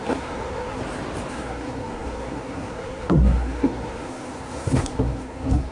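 A heavy thump a little past halfway, then a few lighter knocks: a wooden door being moved and bumping.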